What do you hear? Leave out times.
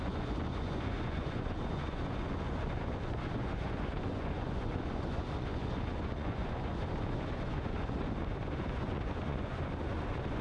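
Triumph Tiger 800 XCA motorcycle's three-cylinder engine running at road speed under heavy wind noise.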